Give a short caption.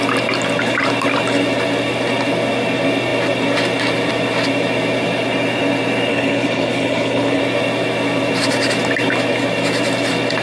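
Paintbrush stirring thin watery paint in a foam plate, with soft liquid squishing and small clicks and taps of the brush against the plate.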